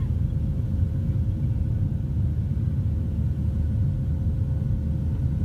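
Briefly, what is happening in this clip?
Cabin noise of a Boeing 737-700 under takeoff power, heard from a seat over the wing: its CFM56-7B turbofans make a loud, steady rumble with a thin steady hum above it, through the takeoff run and initial climb.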